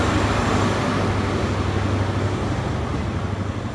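Class 43 HST diesel power car passing close by, a loud steady low engine drone over wheel and rail rumble, fading gradually near the end as it moves away.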